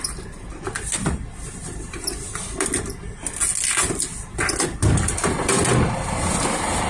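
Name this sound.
handling noise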